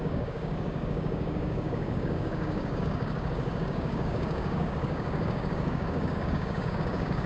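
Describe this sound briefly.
Yamaha XMAX scooter's single-cylinder engine running at a steady pitch while riding, over a steady rush of noise.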